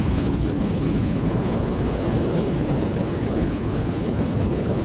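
Heavy ocean surf breaking and washing up the beach: a steady, even roar with a deep low rumble.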